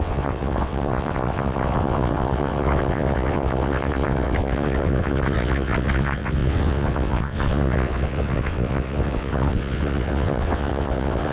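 Wind buffeting the microphone of a moving vehicle, a loud, steady rushing with constant gusty flutter, over the vehicle's running noise.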